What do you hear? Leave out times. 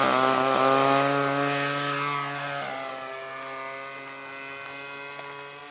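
Evolution 20cc two-stroke gas engine on a radio-controlled model airplane running at high revs.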